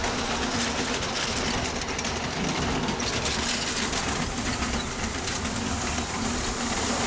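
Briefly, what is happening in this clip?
Ride-on miniature railway train running along its track, heard from on board: a steady hum with the wheels clicking over the rail joints.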